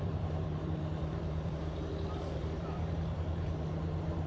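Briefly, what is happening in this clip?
A steady low mechanical drone, the sound of a motor running, holds throughout at one deep pitch, with a few faint clicks over it.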